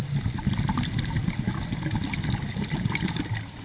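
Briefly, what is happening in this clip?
A diver's breathing heard underwater: four brief hissing inhales, with long bubbling exhales between them.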